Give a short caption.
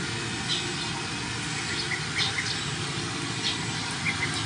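Steady low engine-like hum, with short high chirps scattered through it.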